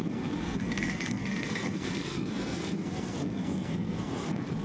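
Steady low rumble of wind buffeting the microphone over street noise, with no clear rhythm or strikes.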